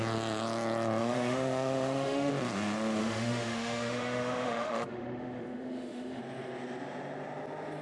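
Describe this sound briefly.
Rally car engines under hard throttle, pitch climbing and dropping again and again as they rev through gear changes and lift for corners. The sound jumps abruptly several times from one car to the next.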